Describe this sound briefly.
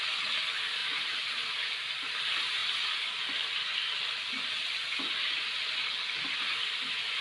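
Pieces of meat sizzling in hot oil in a non-stick frying pan as they are stirred with a silicone spatula: a steady frying hiss, with a few faint taps of the spatula.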